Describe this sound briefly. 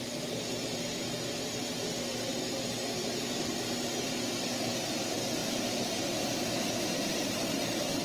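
Nilfisk CFM A15 EXP compressed-air (pneumatic) explosion-proof vacuum running steadily while vacuuming a floor: a continuous rush of air.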